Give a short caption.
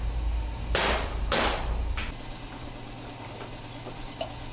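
About five sharp knocks.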